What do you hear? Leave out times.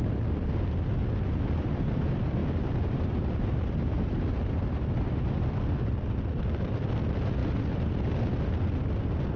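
Coyote ultralight aircraft in steady cruise: a continuous roar of engine and rushing air over a wing-mounted camera, unchanging throughout.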